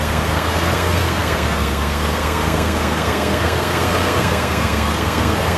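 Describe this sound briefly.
Jenz HEM 582 drum wood chipper, driven by a Claas tractor, running while it chips branches and blows the chips into a container.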